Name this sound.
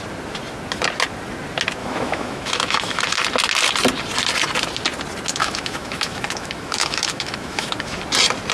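plastic wrapper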